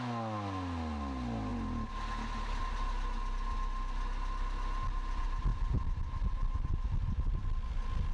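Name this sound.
car engine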